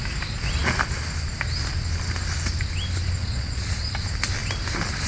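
Forest ambience: insects droning steadily, with a few short rising chirps and scattered sharp clicks and rustles.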